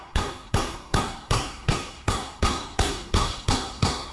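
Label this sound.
hammer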